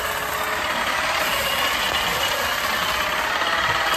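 Battery-powered electric olive harvester running steadily in an olive tree, giving a continuous mechanical rattling buzz as its combs shake the branches.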